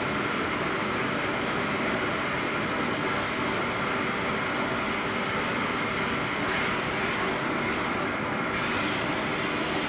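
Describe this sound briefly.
Blowtorch flame burning with a steady, loud rushing noise as it heats the water pot of a Hero's steam engine (aeolipile) to raise steam.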